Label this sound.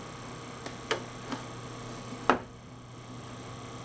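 hum and clicks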